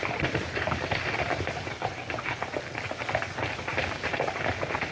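Hoofbeats of several horses ridden together on a dirt road: a dense, uneven patter of hoof strikes over the steady hiss of an old film soundtrack.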